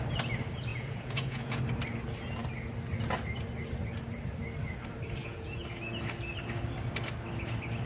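Steady high-pitched insect drone over a low steady hum, with a few faint clicks as plastic retaining clips are pressed back in by hand.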